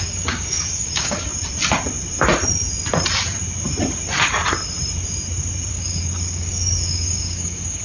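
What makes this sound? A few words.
workbench handling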